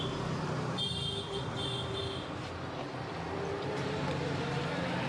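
Street traffic: vehicle engines running steadily, with a high-pitched horn beeping once at the start and then four quick times between about a half and two seconds in.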